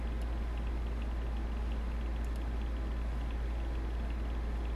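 Steady low hum with faint room noise, and two faint clicks about a second and two seconds in.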